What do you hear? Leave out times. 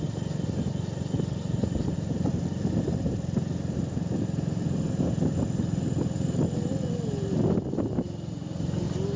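Single-cylinder engine of a Hero Glamour 125 motorcycle running steadily while riding along a wet road.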